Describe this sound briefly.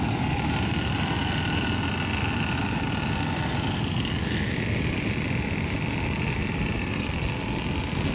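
Several motorcycle and scooter engines running together as a group rides along, a dense steady engine noise.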